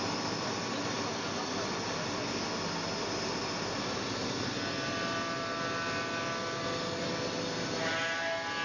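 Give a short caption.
CNC milling machine cutting a balsa-wood blank: a loud, steady machining noise with a constant high whine.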